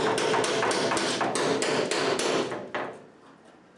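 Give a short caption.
Hammer driving a thin hardened steel chisel into the aluminium seat-box panel of a Land Rover Defender, splitting it apart at the spot welds. Rapid runs of sharp blows come in four bursts.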